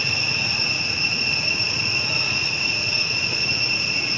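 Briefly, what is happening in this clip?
Steady, high-pitched insect drone: one unbroken shrill tone with fainter overtones above it.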